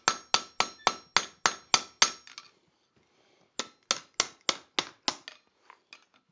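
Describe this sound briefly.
Blacksmith's hand hammer striking a red-hot steel tong blank on an anvil, upsetting the corners of the jaw.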